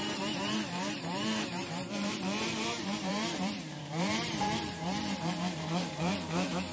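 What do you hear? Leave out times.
45 cc two-stroke petrol brush cutter with nylon trimmer line, cutting thick overgrown grass and weeds. Its engine pitch rises and falls over and over as the throttle is worked and the line bogs in the grass.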